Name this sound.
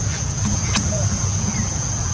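forest ambience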